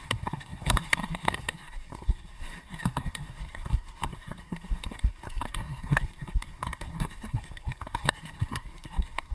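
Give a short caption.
A mountain bike rattling and clattering over rough, dry dirt singletrack at race speed, picked up by a camera strapped to the rider. There is a dense, irregular run of knocks and clicks over a steady low rumble.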